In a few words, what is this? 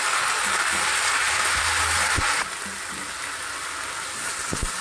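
frying food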